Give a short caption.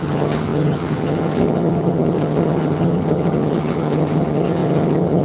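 Thunderstorm: heavy rain falling steadily under long rolling thunder that swells and fades.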